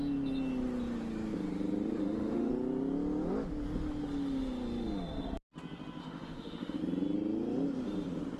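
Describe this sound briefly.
Benelli 600i inline-four motorcycle engine under way, its pitch rising and falling over and over as it is revved and shifted.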